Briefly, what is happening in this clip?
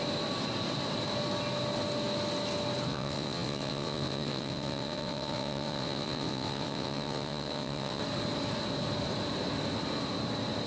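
Double-layer stretch film machine running steadily: a constant mechanical noise with a high, steady whine over it.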